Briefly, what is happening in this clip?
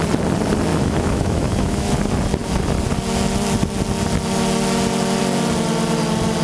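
Multirotor drone's motors and propellers humming steadily at a nearly constant pitch, heard through its onboard camera's microphone.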